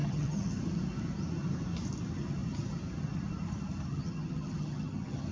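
Steady outdoor background noise, a low rumble like distant road traffic, with a few faint high chirps over it. It cuts in after a brief moment of silence at the very start.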